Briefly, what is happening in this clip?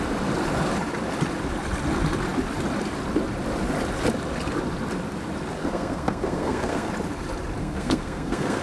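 Wind buffeting the microphone over the steady rush of sea surf, with a few short knocks.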